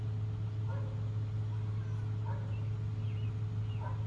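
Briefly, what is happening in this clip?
A steady low machine hum.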